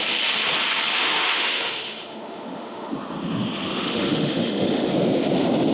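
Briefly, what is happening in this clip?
Black Sea waves washing up onto the beach in two surges: a hissing wash early on.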